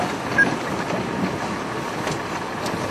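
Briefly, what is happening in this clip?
4x4 game-viewing vehicle driving off-road: engine running and the body rattling.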